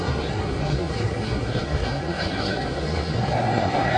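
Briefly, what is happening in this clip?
Tram approaching along its track: a low rumble.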